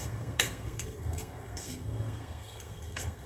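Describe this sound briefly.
Steel spoon clinking and scraping against a small steel bowl while milk powder is stirred into a little milk: light scattered clicks over a faint low hum.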